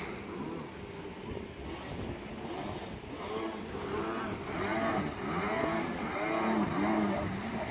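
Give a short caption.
Jet ski engines revving up and down as the riders carve tight turns and tricks.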